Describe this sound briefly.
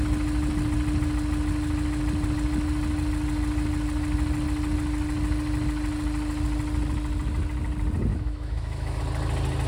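Honda S2000's DOHC VTEC four-cylinder idling.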